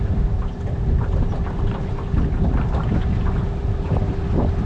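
Wind buffeting the microphone over the steady hum of a boat motor running.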